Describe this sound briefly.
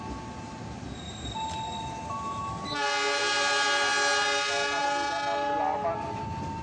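A diesel locomotive's horn sounding.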